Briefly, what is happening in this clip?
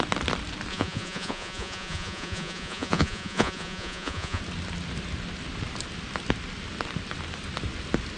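Rain falling on an umbrella.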